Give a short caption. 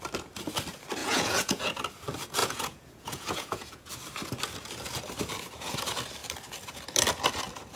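Cardboard mini shipping box being folded along its score lines and handled: irregular rustles, crinkles and light scrapes of stiff paper.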